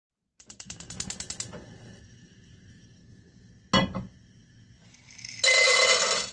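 Lumps of starch poured into an empty nonstick pot, a loud rattling rush lasting just under a second near the end. Before it, a quick run of clicks about a second long near the start and a single sharp knock about three and a half seconds in, as of the pot set down on the stove grate.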